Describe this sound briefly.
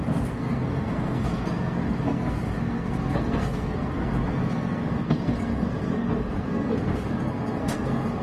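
KiHa 31 diesel railcar under way: its diesel engine drones steadily while the wheels click now and then over rail joints.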